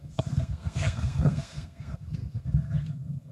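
Handling noise from the camera device being moved: irregular low rumbling and bumping on its microphone, with a click about half a second in and a rustle that fades out by about the middle.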